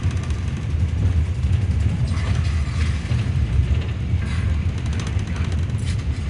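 Yutong bus's engine and road noise from inside the moving cabin, a steady low drone, with rattling from the bus's fittings.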